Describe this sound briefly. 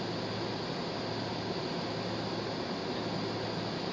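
Steady cabin noise inside a jet airliner on the ground with engines at idle: an even hiss of the ventilation air with a low steady hum underneath.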